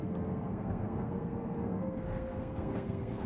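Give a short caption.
Airliner cabin noise as the plane touches down and rolls along the runway: a loud, steady, low rumble of engines and wheels.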